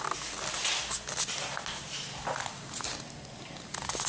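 Scattered light clicks and knocks from footsteps and camera handling, in a small tiled room.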